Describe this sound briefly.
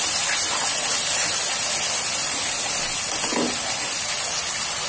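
Chili sambal sizzling steadily as it fries in a wok, with a spatula scraping and knocking against the pan now and then as it is stirred.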